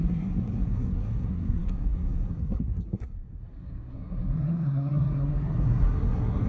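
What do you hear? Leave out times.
A vehicle driving at road speed, heard from inside, with steady road and wind noise and an engine hum that swells and fades.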